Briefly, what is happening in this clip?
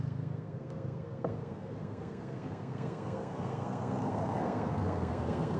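Road traffic: engines of passing vehicles swelling and fading several times, over a constant background of traffic noise.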